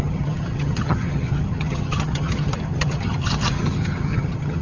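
Chewing a crunchy hard-shell taco, with crackly crunches clustered in the middle, over a steady low hum of the car's engine.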